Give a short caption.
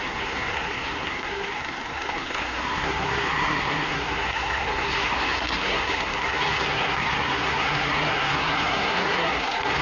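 Nissan Navara D40's 2.5-litre YD25 four-cylinder turbodiesel working at low revs as the truck crawls over rocks, getting louder as it comes closer.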